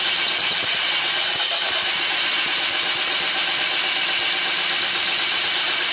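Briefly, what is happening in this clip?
Cordless drill running at speed, boring into a coconut shell.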